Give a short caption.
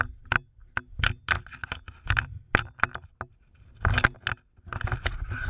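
Rapid clattering, scraping and rattling as an Irish Terrier wearing a body-mounted camera scrambles over loose rock and dirt. The camera rattles against the dog at each step.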